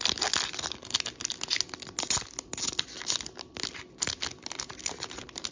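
Foil wrapper of a One Piece Card Game booster pack being torn open and crinkled by hand: a dense, irregular run of sharp crinkles and rips.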